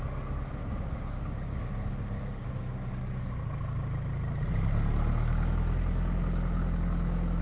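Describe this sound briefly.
Heavy diesel machinery engine running, its speed and level rising and falling several times.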